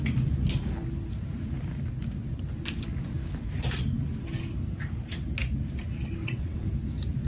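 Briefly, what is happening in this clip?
Metal clothes hangers clicking and scraping as they are pushed along a metal garment rail, in about a dozen irregular clicks over a low steady hum.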